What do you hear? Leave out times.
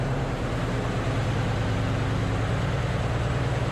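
Ship's engine-room machinery running, a loud steady low hum.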